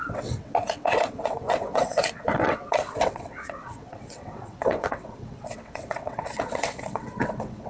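Plastic housing of a hand mixer being handled and prised apart: irregular plastic clicks, taps and knocks, with a louder knock about two and a half seconds in.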